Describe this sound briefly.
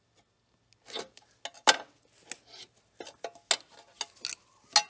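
Irregular metallic clinks, clicks and knocks of hand tools and loose metal parts being handled while the battery tray is unbolted and cleared from a car's engine bay.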